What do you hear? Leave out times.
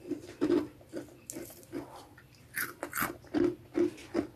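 Someone biting into and chewing a breadcrumb-coated, oil-fried cucumber stick: a string of irregular crisp crunches.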